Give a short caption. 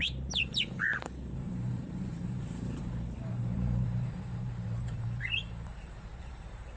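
Green leafbird (cucak hijau) calling in short bursts of chirps and whistles.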